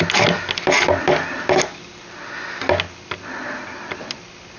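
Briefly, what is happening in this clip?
Handling noise.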